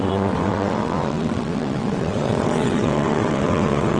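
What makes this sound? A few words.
traffic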